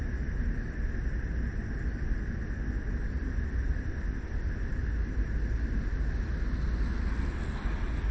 關渡里, Beitou District - Environmental sounds
Frogs sound, Traffic Sound, Environmental Noise, Bicycle Sound, Pedestrians walking and running through people
Binaural recordings
Sony PCM D100+ Soundman OKM II SoundMap20140318-5)
18 March 2014, 20:04